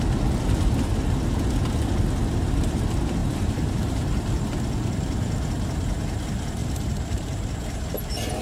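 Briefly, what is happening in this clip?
Steady low rumble of a car driving, heard from inside the car: engine and road noise.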